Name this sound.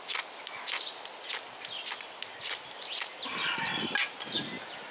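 ferro rod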